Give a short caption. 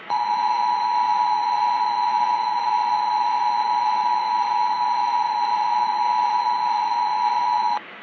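Emergency Alert System alert.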